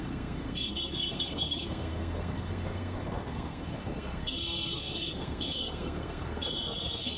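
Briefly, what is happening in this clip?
Motorcycle engine running in dense city traffic, with a steady rush of wind and road noise. Short vehicle-horn toots come from time to time, about seven over the stretch, some in quick pairs.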